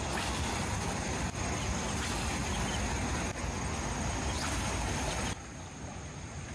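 Outdoor riverside noise: wind buffeting the microphone over the rush of a flowing river, with a few brief swishes. It changes abruptly several times and drops to a quieter hiss for the last couple of seconds.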